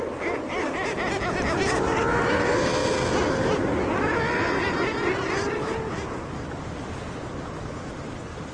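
A crowded colony of common guillemots calling over waves breaking on the rocks, a dense chorus of overlapping calls. It fades away over the second half.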